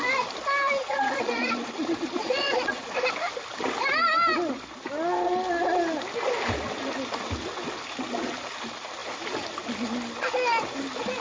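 Water from pool fountains splashing steadily into a swimming pool, under voices of people calling and talking, with one louder call about four seconds in.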